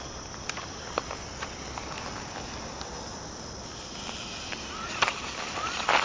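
Outdoor ambience with a steady high insect drone from crickets. A few faint clicks and a louder swell of rustling noise come near the end.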